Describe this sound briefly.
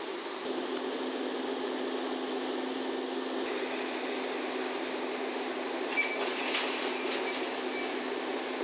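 JR EF65 electric locomotive and its Chiki 5500 rail-carrying flat wagons, with the steady running noise of the locomotive and wagons.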